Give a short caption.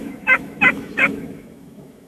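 Maremma sheepdog puppy barking.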